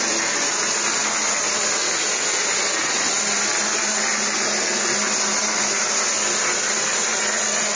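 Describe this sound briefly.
Cement plaster pump-and-spray machine in use: a loud, steady hiss of compressed air and mortar blasting from the spray gun nozzle onto a brick wall, with a low hum of the machine beneath it.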